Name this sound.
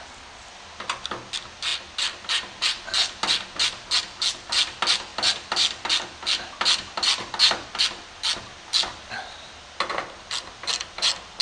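ratchet wrench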